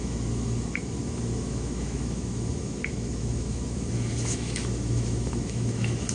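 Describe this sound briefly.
Steady low hum of a small room, with a few faint short clicks and ticks scattered through it from a hand handling and tapping a smartphone.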